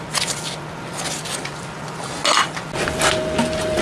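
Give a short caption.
Metal parts of an old electric motor handled, with a run of clinks and knocks.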